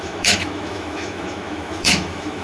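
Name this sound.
coffee sachet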